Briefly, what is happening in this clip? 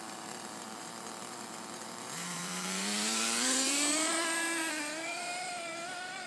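Nitro RC buggy's small glow engine idling with a high buzz.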